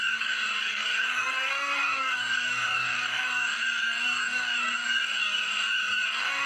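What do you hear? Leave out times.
FPV racing quadcopter's brushless motors and propellers whining continuously.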